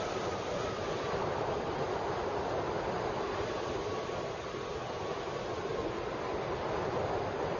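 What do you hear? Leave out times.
Rushing airflow over the microphone of a hang glider in flight: a loud, steady roar that swells and eases.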